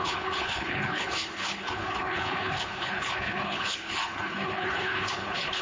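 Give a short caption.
Pan mixer running: its electric drive hums while the heavy roller wheel and scraper blades grind and scrape through a lime, sand and soil mix, with frequent gritty clicks throughout.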